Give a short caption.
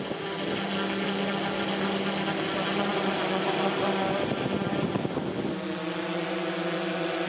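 DJI S1000 octocopter's eight electric motors and propellers running in flight, picked up by the camera it carries.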